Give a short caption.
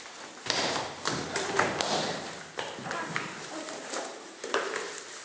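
Scattered taps, knocks and light thuds of people moving about a room.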